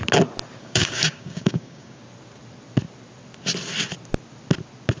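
Handling noise from a phone recording in hand as it is picked up and moved: a series of sharp clicks and knocks with short rustles in between.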